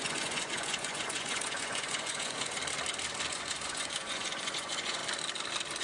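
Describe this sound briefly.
A 2001 VW Jetta's VR6 engine running steadily with a fast metallic rattling clatter over it. The owner suspects worn timing chains but is not sure.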